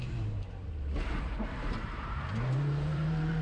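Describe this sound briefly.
VAZ 2103's inline-four engine heard from inside the cabin while driving.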